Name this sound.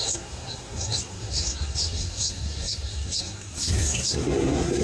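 bird chicks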